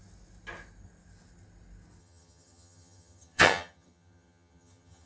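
An iron tawa held upside down over a gas burner knocks against the metal stove: a light tap about a second in and one sharp metallic clank about three and a half seconds in, over a faint steady burner hiss.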